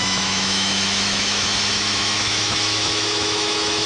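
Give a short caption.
Race pickup truck's Vauxhall XE 2.0 four-cylinder engine heard from inside the cabin, pulling hard, its pitch climbing through long stretches of acceleration.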